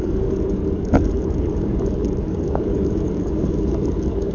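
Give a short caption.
Bicycle riding along a lane: steady wind and tyre rumble, with frequent rattles and knocks from the rough, cracked surface.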